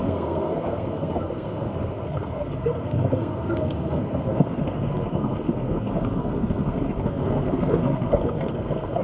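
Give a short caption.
Underwater ambient noise.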